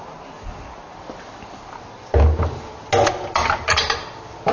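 Kitchenware being handled on a counter: quiet at first, then from about two and a half seconds in a run of about half a dozen knocks and clanks of pans and a baking mould, some of them ringing briefly.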